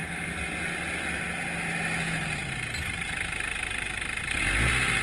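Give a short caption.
Nissan Terrano's 2.7-litre TD27 turbo-diesel four-cylinder revving up and down as the 4WD is slid around.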